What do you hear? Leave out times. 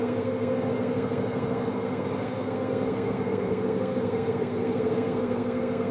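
Cabin sound of a 1996 New Flyer D40LF transit bus under way: the Detroit Diesel Series 50 engine and Allison B400R transmission droning steadily, with road noise.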